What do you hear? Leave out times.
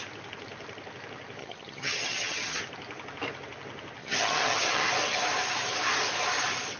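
Bench-mounted belt sander running, with short wooden strips pressed against the moving belt again and again to sand off old varnish.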